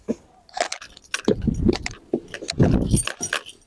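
Knocks, rustles and light clinks of a person climbing into a van's rear cabin through the sliding side door, brushing past the leather seats. Two heavier low thuds come in the middle, as she steps up and shifts her weight inside.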